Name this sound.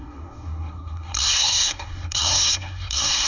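fishing reel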